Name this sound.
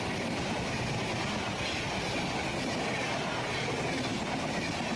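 train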